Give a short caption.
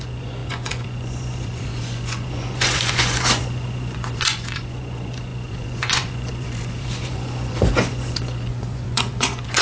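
Power drill driving small screws that fasten the ceiling fan's blade irons to the blades.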